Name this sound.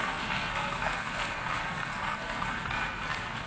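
applause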